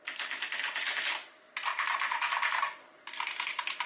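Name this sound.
computer keyboard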